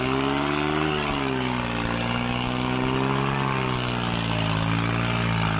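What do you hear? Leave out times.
New Holland 3630 tractor's three-cylinder diesel engine labouring under a heavy pulling load, its revs sagging and recovering again and again as it drags through soft ploughed soil.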